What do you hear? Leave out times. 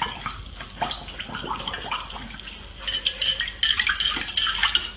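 A puppy paws and splashes at the water in its bowl.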